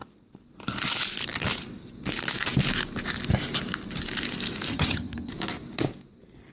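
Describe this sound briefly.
Plastic and foam packing material crinkling and tearing in several bursts as it is pulled away from a boxed phone.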